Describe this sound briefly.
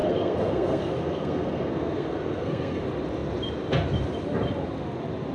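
New York City subway train running on the rails, a steady rumble that slowly gets quieter.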